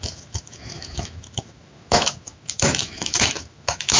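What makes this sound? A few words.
candy wrapper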